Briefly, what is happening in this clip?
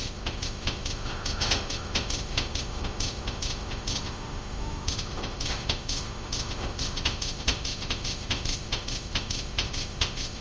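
Ratchet wrench clicking in long runs of quick ticks as bolts are worked during an alternator change, over a steady low hum.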